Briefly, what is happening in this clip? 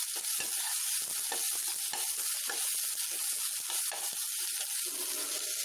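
Chopped cluster beans sizzling in coconut oil in a stainless steel kadai while being sautéd, a steel spatula repeatedly scraping and clicking against the pan as it stirs.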